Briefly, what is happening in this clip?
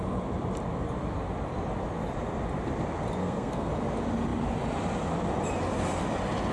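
Tram running along the track.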